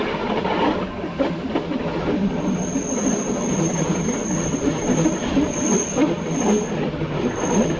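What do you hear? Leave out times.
Narrow-gauge Bernese Oberland Railway rack (cogwheel) train running downhill, with a steady rumble of wheels and running gear on the rack track.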